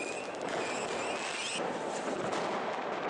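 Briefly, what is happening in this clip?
New Year's Eve fireworks.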